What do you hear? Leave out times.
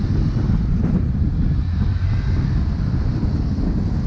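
Wind buffeting the microphone of a camera on a moving bicycle, a steady fluttering rumble, with road traffic from the lanes alongside under it.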